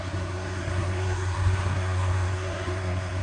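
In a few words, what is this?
drone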